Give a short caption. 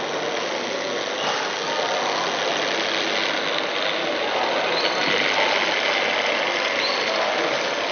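Model diesel freight trains running through a layout's station.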